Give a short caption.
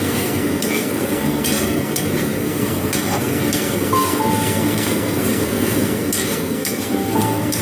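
A metal spatula stirring and scraping masala around a kadai, with frequent irregular clicks where it knocks the pan, over a steady sizzle of frying.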